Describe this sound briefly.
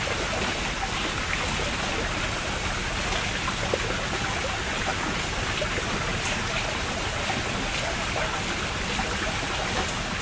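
Water rushing and spattering steadily: an even hiss with a few faint ticks.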